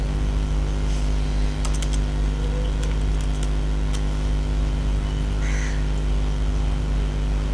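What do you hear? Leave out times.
A few computer keyboard keystrokes.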